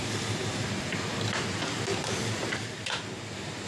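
Scattered sharp metal clicks and ticks, the loudest about three seconds in, as a hand tool works the brake pedal return spring off a motorcycle's footpeg side plate. A low steady hum runs underneath.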